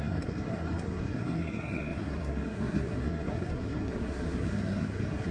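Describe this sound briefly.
Caterpillar C13 diesel engine of an MCI D4500CL coach.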